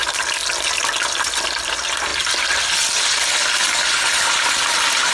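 Garlic-ginger paste sizzling as it fries in hot oil and ghee, stirred with a wooden spatula that clicks against the pot. The sizzle grows louder about two and a half seconds in.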